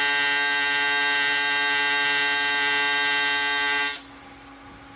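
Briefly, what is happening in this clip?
AC TIG welding arc on aluminium, a loud steady buzz, laying stitch welds on an aluminium tank.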